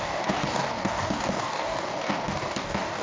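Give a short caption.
Fireworks display: a dense, continuous barrage of bangs and crackling from exploding shells.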